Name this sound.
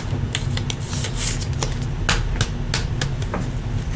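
card handling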